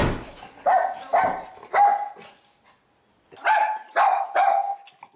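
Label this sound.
dog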